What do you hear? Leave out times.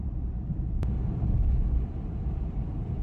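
Cabin sound of a freshly overhauled Renault Kwid's three-cylinder petrol engine and tyres at a steady cruise of about 80 km/h: a low, even drone with no change in pitch.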